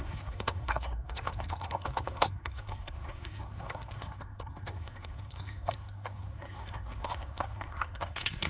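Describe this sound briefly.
Irregular small metallic clicks and rattles as a nut driver loosens and removes the intake manifold bolts on a two-stroke scooter engine, over a steady low hum.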